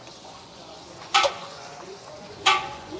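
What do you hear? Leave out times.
Handfuls of raw buffalo meat dropped into a large pot of hot ghee and fried onion.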